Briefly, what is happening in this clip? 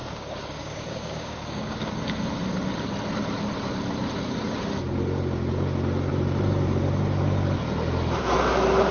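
Diesel engines of loaded Mitsubishi Canter trucks running under load as they crawl along a rough dirt track. The engine note changes abruptly a few times, from one truck to another.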